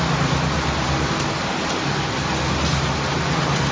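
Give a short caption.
Steady mechanical hum with a low drone and a few faint ticks.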